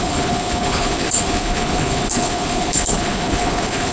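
Computer mouse buttons clicking, about five sharp clicks spread over the few seconds, the last two in quick succession, over a faint steady hum.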